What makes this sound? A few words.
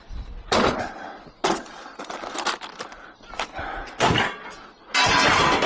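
scrap metal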